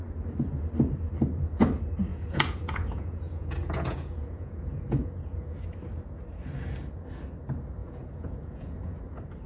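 Kitchen knife chopping and breaking a block of raw cacao on a wooden cutting board: irregular knocks of the blade against the board and scraping of the knife through the cacao, a run of them in the first half and a few more near the end. A steady low hum runs underneath.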